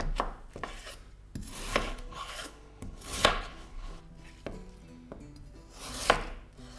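Chef's knife slicing a peeled beetroot on a wooden cutting board: several slow cuts, each a short scraping stroke through the beet that ends in a sharp knock of the blade on the board, the loudest near the middle and toward the end.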